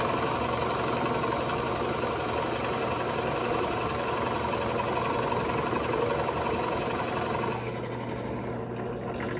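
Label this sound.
drill press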